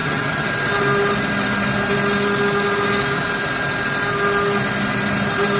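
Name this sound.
CNC router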